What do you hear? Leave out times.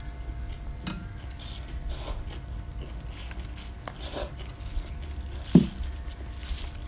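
Close-up eating sounds: crunching and chewing raw vegetables and rice noodles, scattered short crackles at irregular intervals over a steady low hum.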